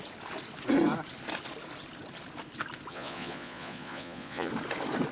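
Water splashing and trickling as a seine net is hauled and bunched up by hand in shallow pond water, with a short call from one of the men about a second in.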